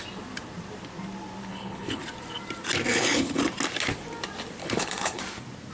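A power supply circuit board being handled and turned over on a workbench: faint clicks and rattles, with a louder cluster about three seconds in and another about five seconds in.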